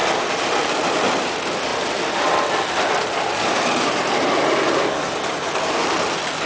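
Freight train of enclosed autorack cars rolling past close by: a steady rolling rumble of steel wheels on rail.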